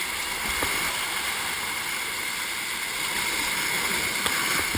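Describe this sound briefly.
Whitewater rushing around a kayak running a rapid, a steady noise throughout.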